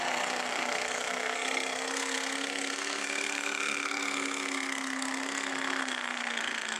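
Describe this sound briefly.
Turbocharged diesel engine of a Ford Super Duty pickup running at full throttle under heavy load while pulling a weight sled.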